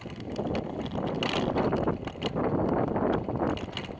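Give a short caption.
Bicycle being ridden, heard from a camera mounted on the frame: tyre rumble and rattling of the bike.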